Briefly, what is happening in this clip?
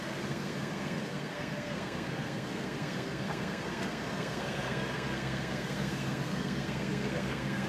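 Steady engine drone and tyre noise heard from inside a moving vehicle on a wet road, with a few faint brief swishes.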